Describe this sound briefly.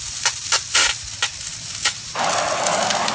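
Garden hose spray nozzle shooting a jet of water against vinyl house siding.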